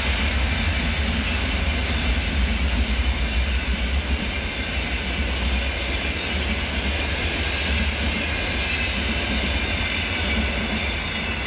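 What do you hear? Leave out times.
EP2K electric locomotive hauling a long passenger train of double-deck coaches past at speed.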